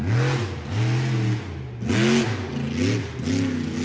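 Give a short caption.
A 1,500-horsepower competition monster truck's supercharged V8 revving hard again and again.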